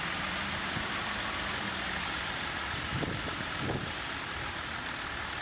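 Steady city street traffic noise, a constant hiss, with a faint low hum in the first half and two brief low sounds about halfway through.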